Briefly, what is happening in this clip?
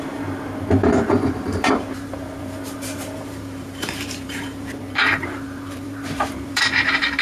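Metal clinks and knocks as an abrasive disc, its washer and the metal flange are handled and fitted onto an Einhell bench grinder's shaft.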